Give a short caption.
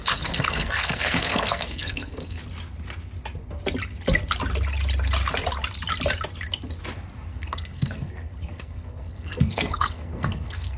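Water splashing, sloshing and dripping as bok choy is rinsed by hand in a plastic basin of water in a stainless steel sink and lifted out into a plastic colander, with irregular splashes and drips throughout. A low hum sits underneath.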